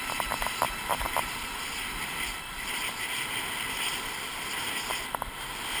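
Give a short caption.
Wind rushing over the microphone of a camera carried by a skier moving fast downhill, over the scrape of skis on packed snow.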